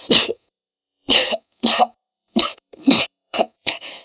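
A young man coughing in a fit of about eight harsh, irregular coughs, choking on cigarette smoke as an inexperienced smoker.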